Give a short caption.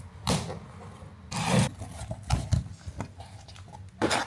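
A cardboard shipping box being opened by hand: packing tape torn, cardboard flaps and paper leaflets handled in scattered rustles and taps.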